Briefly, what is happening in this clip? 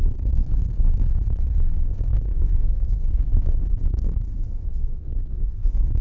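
Heavy, uneven low rumble of a tow rig travelling over a dirt road, picked up by a camera mounted low at the tow hitch. It is road and wind noise rather than a clear engine note.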